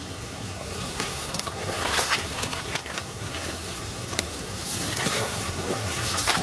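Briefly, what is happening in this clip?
Hands groping and sloshing through shallow muddy water, feeling in the mud for freshwater mussels, with irregular small splashes and trickling.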